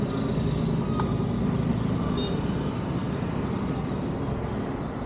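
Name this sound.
road traffic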